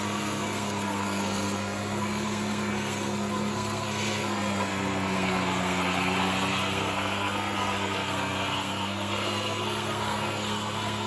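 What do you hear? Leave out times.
Ford Ranger pickup's engine held at high revs, near redline, in a burnout with the rear tyres spinning in place.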